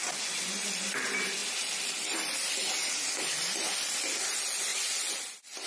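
Green peas, capsicum, tomato and onion masala frying and sizzling in hot oil in a kadai, stirred and scraped with a metal spatula. The sizzle breaks off briefly near the end.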